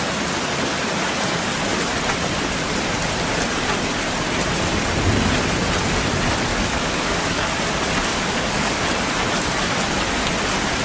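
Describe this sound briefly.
Steady rainfall, an even hiss of many drops.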